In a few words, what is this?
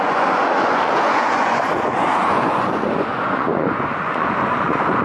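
car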